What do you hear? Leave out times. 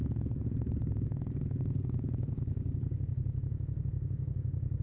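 Yamaha MT-07 (FZ-07) 689 cc parallel-twin engine running at low, steady revs in slow traffic, heard from the rider's seat.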